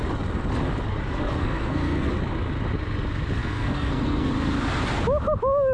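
AKT TTR 200's 197 cc single-cylinder engine running under way on a dirt track, under a heavy rush of wind on the microphone. Near the end the rush cuts off suddenly and a short pitched sound rises and then falls.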